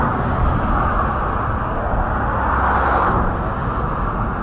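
Road traffic going past at speed: a steady rush of tyre and engine noise that swells as vehicles pass, around the start and again about three seconds in.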